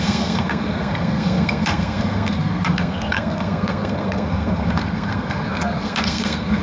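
A screwdriver working the small screw of a toy RC car's plastic battery cover: scattered light clicks and scrapes of metal on plastic, irregularly spaced, over a steady low hum.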